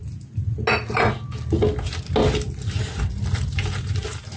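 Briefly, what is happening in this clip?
A hand kneading and mixing wet gram-flour batter in a stainless steel bowl, with several clinks and knocks against the steel.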